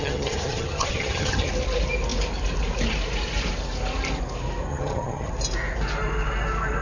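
Burning embers crackling and hissing, with a few sharp clicks as more embers are set down on a steel pot lid to give the rice its dum (slow steaming with heat from above and below).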